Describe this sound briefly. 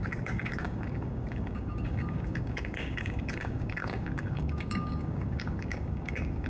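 Irregular crunchy chewing with short wet clicks, over a faint low hum.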